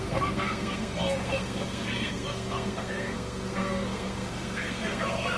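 Steady low drone of a ride train's engine running, with indistinct voices of people talking over it.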